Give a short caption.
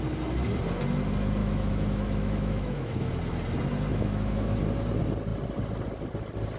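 Small wooden boat's engine running under way.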